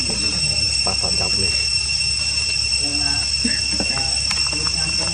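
Steady high-pitched drone of insects, several even tones held without a break.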